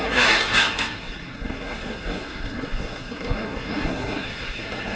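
KTM 250 XC-W two-stroke dirt bike engine revving up and down as the rider works the throttle through the trail, heard from the bike's onboard camera. A loud rush of noise comes about half a second in.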